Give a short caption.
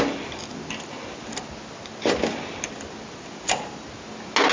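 Light metallic clicks and ticks of small steel parts being handled: the cross-pin spring being fitted around the clutch dog on an outboard prop shaft.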